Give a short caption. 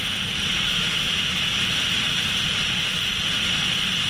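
Steady road and wind noise of a car at highway speed: a constant rushing hiss of air and tyres over a low rumble, unchanging throughout.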